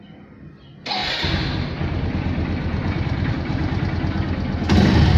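Honda Livo's single-cylinder motorcycle engine starting up about a second in and then idling steadily, getting louder about four and a half seconds in. It runs after a blown fuse has been replaced, showing the new fuse works.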